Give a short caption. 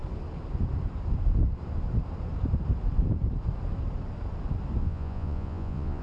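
Wind buffeting the camera microphone in irregular gusts, a low rumble over a steady background hiss.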